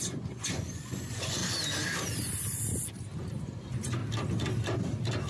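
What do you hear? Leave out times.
Workshop clatter: scattered knocks and clanks of metal and tools.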